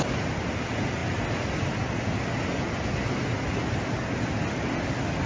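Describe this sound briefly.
Swollen river of floodwater rushing and churning in rapids: a steady, even rush of water.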